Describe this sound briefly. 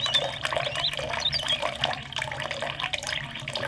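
Small fountain's stream of water splashing steadily into its pool.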